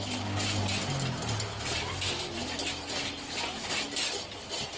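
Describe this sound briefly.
Clatter of several Kente narrow-strip looms being worked at once: quick, irregular wooden clacks and knocks.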